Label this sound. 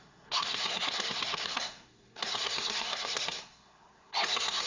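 airsoft gun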